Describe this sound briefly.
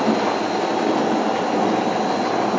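Wulftec SMLPA-150 stretch-wrap pallet wrapper running.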